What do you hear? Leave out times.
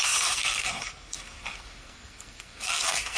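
Shredded paper gift-box filler rustling as hands dig through it and lift out small cardboard lipstick cartons.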